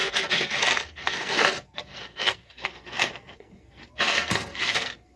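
Coins clattering and clinking as they are shaken out of a plastic piggy bank onto a pile of coins, in several bursts, dying away near the end.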